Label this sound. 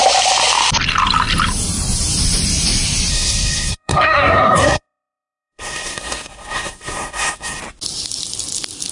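cat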